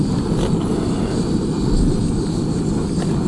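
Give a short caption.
Steady low rumble of wind buffeting the tent and microphone.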